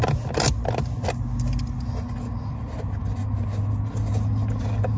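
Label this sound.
ratchet wrench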